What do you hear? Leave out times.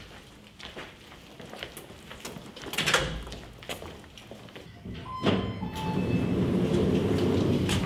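Doors being worked.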